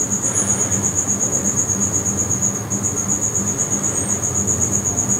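A cricket trilling faintly: a steady, high-pitched, rapidly pulsing trill with a short break about halfway through.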